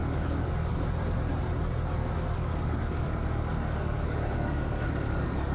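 A motor vehicle's engine running with a steady low hum.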